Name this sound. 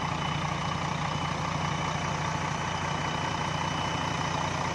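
bus engine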